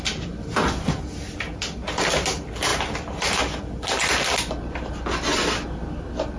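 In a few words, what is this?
plastic packets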